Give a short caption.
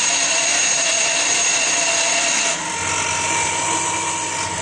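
A small belt-driven 775 DC motor spindle running a twist drill, drilling dry into cast iron. It hums steadily.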